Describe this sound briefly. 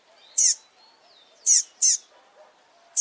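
Double-collared seedeater fledgling calling over and over.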